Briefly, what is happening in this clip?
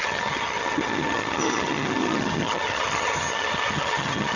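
Large resaw bandsaw with a 4.5 horsepower motor running and cutting through a thick log section of green wood, a steady whine over the rough rasp of the blade in the wood.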